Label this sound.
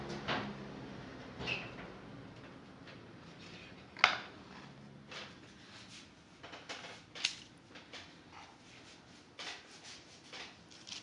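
kitchen handling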